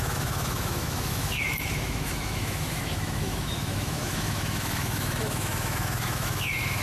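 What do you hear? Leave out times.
A steady low rumble.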